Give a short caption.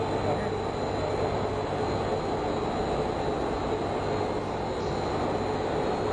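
Steady running noise of brick-plant machinery, with a constant low hum and a thin high whine.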